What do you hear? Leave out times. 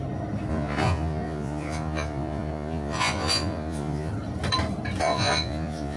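Scattered light clinks and knocks of stainless steel trays and a mixing bowl as a raw beef patty is dredged in flour and dipped in beaten egg, over a steady low hum.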